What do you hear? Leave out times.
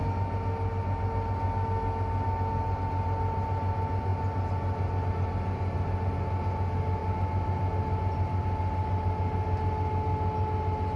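Inside a DAF DB250 Lowlander double-decker bus on the move.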